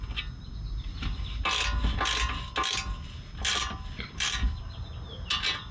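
Hand ratchet clicking in short, uneven bursts as the front suspension nuts are run down snug by hand, not yet torqued.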